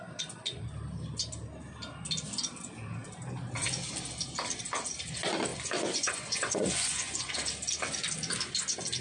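Minced garlic hitting a hot wok and sizzling from about four seconds in, with a handful of sharp knocks as a wooden ladle scrapes it off a plate and stirs it. A low steady hum runs underneath before the sizzle starts.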